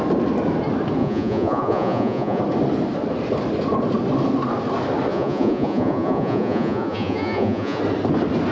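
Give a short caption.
Bowling alley din: bowling balls rolling down wooden lanes make a continuous rumble, under the chatter and calls of people around the lanes.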